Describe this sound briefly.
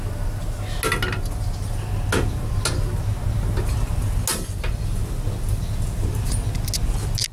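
Aluminium wok and pots clinking and knocking as they are handled on a metal table: a handful of sharp clanks.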